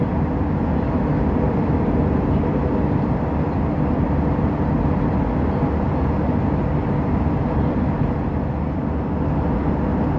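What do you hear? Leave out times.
Airliner cabin noise in flight: the engines and the air rushing past the fuselage make a steady, even noise that does not change.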